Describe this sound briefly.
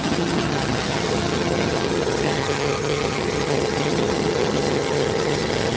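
Polaris two-stroke snowmobile engine held at high revs while the sled skips across open water, its pitch wavering slightly and dipping briefly a few times, over a steady rushing hiss.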